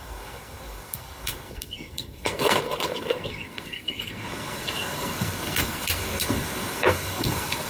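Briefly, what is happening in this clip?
Walnuts being cracked with a small hammer on a wooden stump: sharp cracks and knocks at irregular intervals, often two or three in quick succession.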